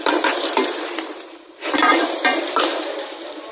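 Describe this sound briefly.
Hot oil sizzling in a metal karahi around frying chira pitha, coming and going in bursts as the pieces are lifted out with a metal spatula, with a few sharp clicks of metal on the pan.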